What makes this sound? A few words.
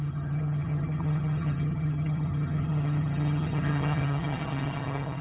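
diesel locomotive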